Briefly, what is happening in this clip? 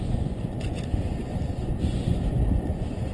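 Wind rumbling on a bicycle-mounted camera's microphone while riding.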